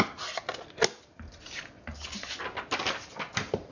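Handling noise of paper-crafting supplies on a desk: a plastic stamp ink pad being handled and a sheet of cardstock being moved, giving scattered light clicks and paper rustles.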